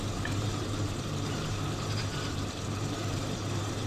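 A steady low hum with a faint even hiss beneath it, unchanging throughout, with no distinct knocks or clicks.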